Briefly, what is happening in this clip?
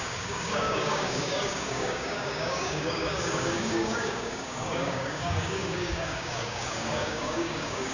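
Electric RC touring cars with 21.5-turn brushless motors whining as they race, with many short rising whines one after another as the cars accelerate out of corners.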